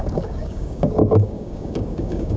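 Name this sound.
fish landing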